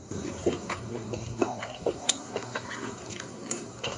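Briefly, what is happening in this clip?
Someone chewing a mouthful of stir-fried cuttlefish tentacles, peppers and crisp fried garlic slices.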